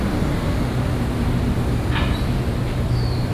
Aly., Ln., Wenzhou St., Da’an Dist. - Traditional Market
the traditional markets, Small alley